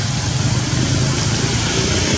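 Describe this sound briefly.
A steady low engine rumble under a constant hiss, with a few faint clicks.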